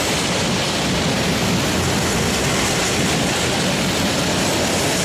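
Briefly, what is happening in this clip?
A long freight train of sliding-hood covered wagons rolling steadily past at close range: a continuous rumble of wheels on rail, with a thin high-pitched squeal over roughly the first two thirds.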